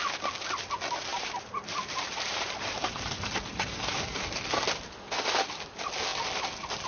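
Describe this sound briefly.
Plastic packaging crinkling and rustling as it is handled, in bursts. In the background a bird calls in quick runs of short repeated notes.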